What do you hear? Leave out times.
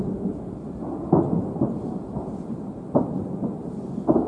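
Distant aerial firework shells bursting: a continuous rumble of booms, with several sharper bangs standing out.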